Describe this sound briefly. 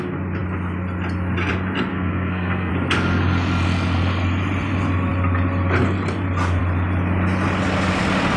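Komatsu PC200 hydraulic excavator's diesel engine running with a steady drone while it digs, with a few knocks and scrapes from the bucket working the soil.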